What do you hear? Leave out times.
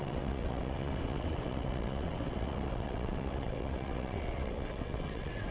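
Onboard sound of a 1976 Beagle Mk4 Clubmans race car at speed: its engine running hard, the pitch climbing slowly as it accelerates, under heavy wind and tyre noise.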